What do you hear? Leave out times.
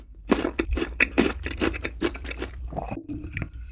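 Close-miked eating sounds of black bean sauce instant noodles (jjapaghetti): wet slurping and chewing with many small smacking clicks.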